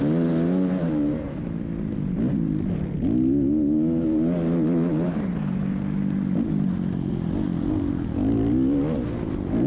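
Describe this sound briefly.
Kawasaki KX450F four-stroke single-cylinder motocross engine under hard riding.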